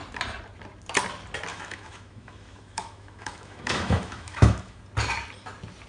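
Scissors snipping through the plastic packaging that holds a doll in its box, with irregular sharp snips and clicks and some rustling of plastic and cardboard.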